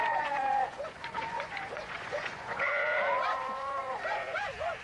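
A flock of sheep bleating, many calls overlapping: a long loud bleat at the start and another about three seconds in, among many shorter wavering ones.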